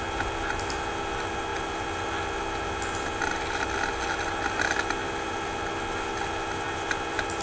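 Steady electrical hum and hiss from the recording line, with a few faint clicks.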